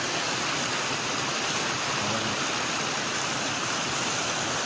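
Shallow stream rushing over flat rock slabs in a steady, even rush of water.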